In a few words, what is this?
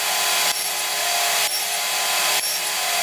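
table saw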